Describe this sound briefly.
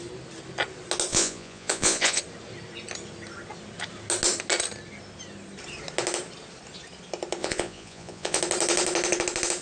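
A cordless drill boring through a metal hacksaw part in several short bursts.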